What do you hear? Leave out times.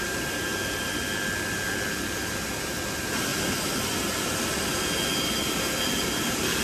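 Shoe edge-trimming machine running steadily, its spinning cutter wheel working the sole edge of a leather boot.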